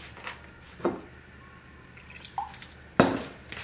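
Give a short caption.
Hands squeezing and mixing moist, crumbly flour dough in a plastic bowl: a few short wet squishes and taps.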